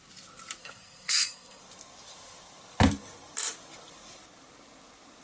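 Hand-tool handling on small metal fittings: a few faint ticks, then a sharp metallic click, a heavier knock about two seconds later, and another click half a second after that.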